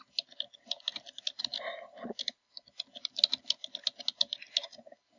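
Computer keyboard typing a short phrase: quick keystrokes in two runs with a brief pause in the middle.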